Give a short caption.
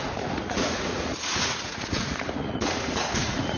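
Consumer aerial fireworks going off without pause.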